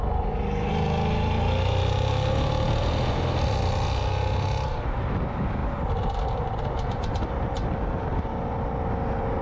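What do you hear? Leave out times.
Exhaust of a Mercedes-Benz S550's twin-turbo V8 with catless downpipes and a resonator delete, heard close to the tailpipe while the car drives. It holds a steady drone with a low rumble.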